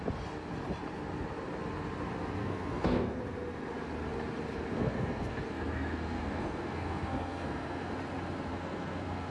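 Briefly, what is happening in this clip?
Heavy diesel earthmoving machinery running steadily.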